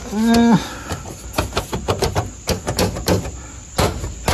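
Plastic aftermarket lower grille on a Ford F-150 clicking and knocking as it is pushed and tapped by hand: a string of sharp clicks, then two loud knocks near the end. The grille sits loosely in the middle, where it has no clips.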